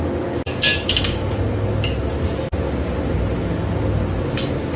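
A few light metallic clinks of a hand tool and small steel parts against an aluminium engine block, a quick cluster about a second in and one more near the end, over a steady background hum.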